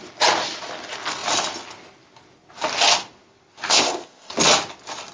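About five short rustling handling noises, a second or so apart, as small things are picked up and shifted in the hands, with near quiet between them.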